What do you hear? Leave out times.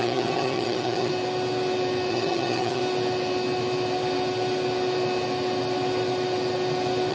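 Vacuum cleaner running steadily while its hose sucks dirt and old burlap out of a seat's coil springs.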